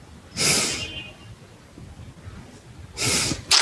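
Two short, soft breaths into a close headset microphone, about two and a half seconds apart, with dead silence between them. A voice starts right at the end.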